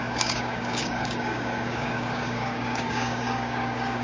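Steady low electrical hum, with a few faint clicks of chewing on a mouthful of fried milkfish and rice.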